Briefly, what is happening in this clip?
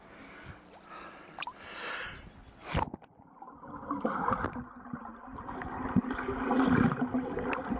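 Water heard through a camera held under the surface: muffled gurgling and sloshing from a swimmer's movements, with scattered sharp knocks.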